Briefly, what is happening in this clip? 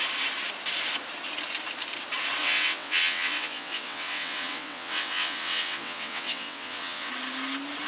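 DeVilbiss SRi Pro Lite mini HVLP spray gun hissing in many short bursts as the trigger is pulled and released, spraying a white sealer mix.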